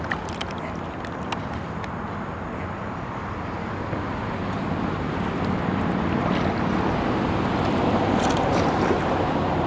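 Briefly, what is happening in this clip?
Kayak paddles dipping and splashing in river water, with water sloshing against the kayak hulls as a steady rushing wash and a few light knocks.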